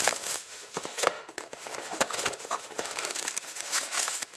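Plastic shrink-wrap being pulled off a trading-card box and crumpled by hand, with irregular crinkling and crackling throughout.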